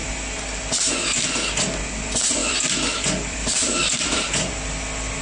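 Hand-held automatic nylon cable-tie strapping gun cycling repeatedly as it ties up a wire harness, giving short hissing bursts about one to two a second over a steady low hum.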